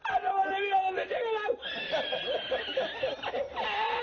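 A man laughing hard in long, high-pitched, drawn-out squeals of laughter, with a short break just after the start and a long held high note from about halfway through.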